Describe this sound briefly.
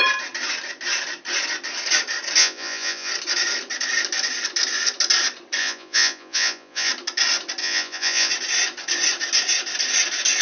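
An old drill bit set in a wooden block is held against a turning, treadle-driven sandstone grindstone, scraping into the stone to grind down its high spots and true the misshapen wheel. The scraping is steady.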